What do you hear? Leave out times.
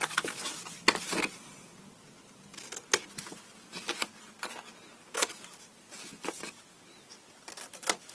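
Scissors snipping through card stock: short, sharp cuts in irregular clusters, with pauses between.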